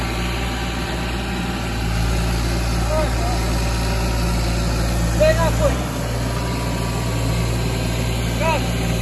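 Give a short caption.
An engine idling steadily, a low even hum that holds one pitch.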